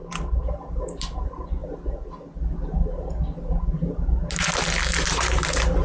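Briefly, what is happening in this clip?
Plastic shrink wrap on a sealed vinyl LP crinkling and crackling as the record is handled and turned over.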